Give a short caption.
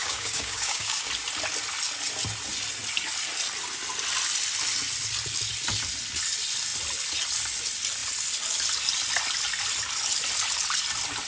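Tap water running into a steel bowl while hands rub and rinse pieces of fish, splashing in the water.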